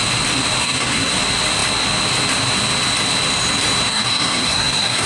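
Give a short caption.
Puffed corn snack extrusion line running.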